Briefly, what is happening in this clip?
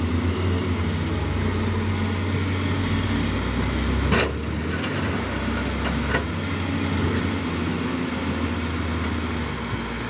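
Diesel engines of a wheel loader and a crawler excavator running, their engine note rising and falling as they work. A few sharp knocks are heard.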